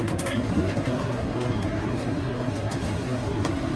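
Cabin noise of a Hitachi-built LNER Azuma train pulling away from a station platform: a steady low rumble with a faint steady hum and scattered sharp clicks.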